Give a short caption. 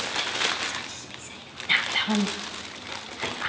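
Plastic lettuce bags crinkling as they are handled, in irregular bursts.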